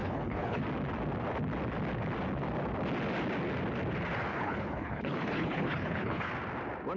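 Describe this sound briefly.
Night bombardment: artillery and shell explosions sound as a continuous loud rumble, with many sharp cracks of shots and bursts running through it.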